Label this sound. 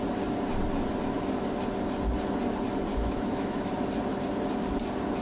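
coloured pencil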